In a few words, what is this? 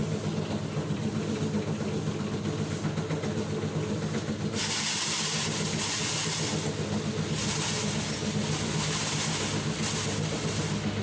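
straw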